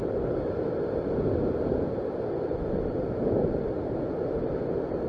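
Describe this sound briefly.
Ocean surf washing and foaming over a rock ledge, with wind buffeting the microphone.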